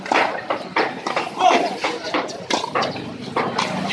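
Tennis ball being struck by rackets and bouncing on a hard court during a rally: a series of sharp pops at uneven intervals.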